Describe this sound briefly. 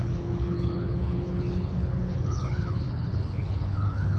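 Outdoor morning ambience.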